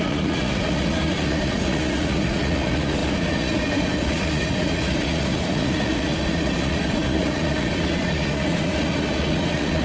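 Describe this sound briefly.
Covered hopper cars of a long freight grain train rolling steadily past: a continuous, even rumble and rattle of steel wheels on the rails.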